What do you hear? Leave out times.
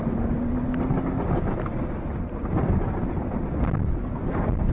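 Jeep off-roading on soft sand, heard from inside the cabin: a loud, rough rumble of engine and tyres in the sand, with many knocks and rattles from the jolting body.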